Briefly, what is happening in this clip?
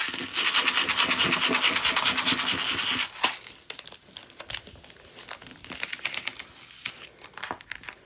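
Transfer tape being rubbed down over a cut adhesive-vinyl decal.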